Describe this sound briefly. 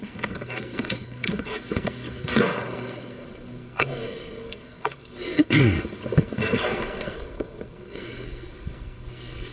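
Scattered clicks, knocks and rattles of tools and gear being handled against the metal of a windmill head.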